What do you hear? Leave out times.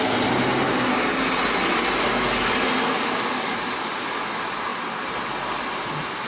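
Rain falling on the roof and windows of a car, heard from inside the cabin as a steady hiss.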